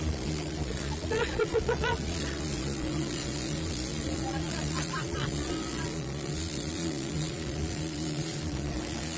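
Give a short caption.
Outrigger boat's motor running steadily at one pitch, with water rushing and splashing past the hull, and voices shouting and laughing in short bursts now and then.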